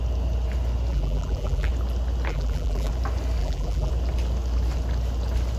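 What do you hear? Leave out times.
Chicken roast simmering in a pan of oil and milk gravy: a steady bubbling sizzle with scattered small pops.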